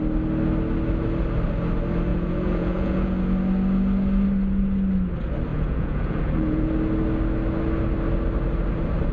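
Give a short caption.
Seat Cordoba Cupra's 2.0 16V four-cylinder engine (ABF), heard from inside the car, driven hard around a race track over tyre and wind noise. The engine note steps down at gear changes.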